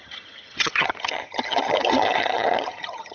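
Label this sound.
creek water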